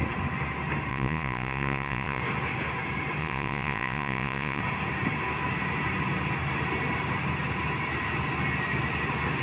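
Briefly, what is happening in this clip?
LiuGong 848H wheel loader's diesel engine running under load as it pushes iron ore, a steady low drone with a thin whine on top.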